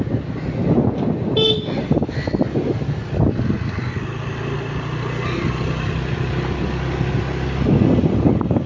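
A vehicle's engine running steadily while riding along a road, with wind buffeting the microphone. A single short horn toot sounds about a second in.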